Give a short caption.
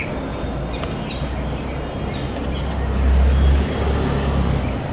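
Rose-ringed parakeets calling.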